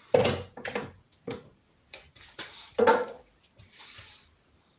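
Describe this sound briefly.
A thin metal blade scraping and clicking against a metal tin as thick grease is scooped out and worked into a driveshaft joint. It opens with a dense clatter of the tin being handled.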